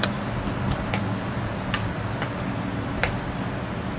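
Baseball fielding practice: about six sharp, irregular pops, typical of balls smacking into leather gloves, over a steady low hum.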